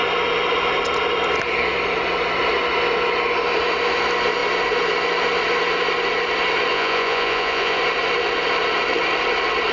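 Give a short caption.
Voyager VR9000 CB radio receiver hissing steady static through its speaker while tuned to 27.635 MHz, with no voice coming through and a steady low hum underneath.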